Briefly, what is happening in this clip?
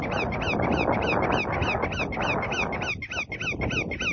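A bird calling over and over.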